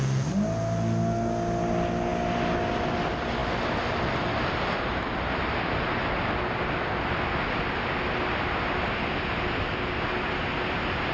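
Jet ski engine at a steady low speed, then opened up to full throttle about half a second in, its pitch jumping up. As it gathers speed, a steady rushing noise of wind and water takes over from the engine's tone.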